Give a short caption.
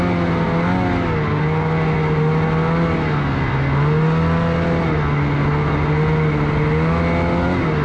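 Snowmobile engine running under way, its pitch holding steady for stretches and rising and falling with the throttle.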